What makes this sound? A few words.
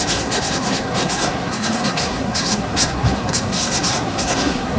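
pen writing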